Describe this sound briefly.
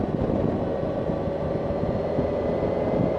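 Motorcycle engine running on the move, its note rising as the bike picks up speed, with wind noise on the microphone.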